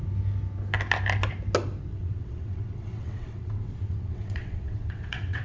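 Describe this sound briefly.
Plastic toy cookware clicking and clattering as it is picked up and handled.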